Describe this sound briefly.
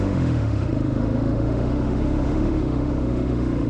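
ATV engine running steadily as the quad is ridden along a rough dirt trail.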